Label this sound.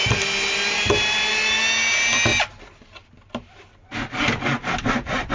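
drill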